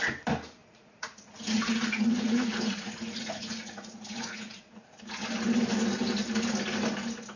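Boiled potatoes being drained: water from the pan pouring into a sink, in two spells of a few seconds each, after a couple of sharp knocks of the pan about half a second in.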